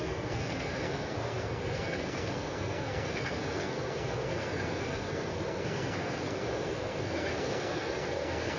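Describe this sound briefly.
Freight train's container flat wagons rolling past at speed: a steady, loud rush of steel wheels on the rails.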